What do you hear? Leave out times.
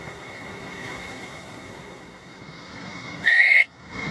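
Sea surf breaking and washing up the sand in a steady rush.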